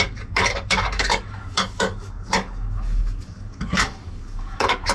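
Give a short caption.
Quick, irregular metallic clicks and clinks of a hand tool doing up the top mounting bolt of an air-suspension bellows.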